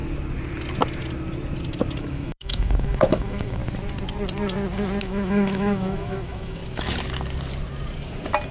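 A fly buzzing close by, its hum wavering in pitch, over small clicks and scrapes of a knife peeling raw potatoes. One sharp knock stands out about three seconds in.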